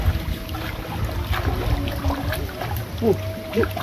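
Two people wading through shallow river water, their steps splashing and sloshing one after another.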